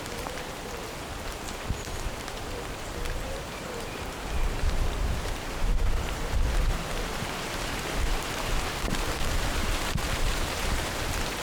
Dartington, Devon, UK - soundcamp2015dartington rain and cars